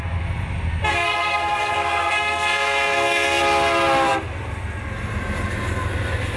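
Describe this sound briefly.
Approaching freight train's air horn sounding three blasts.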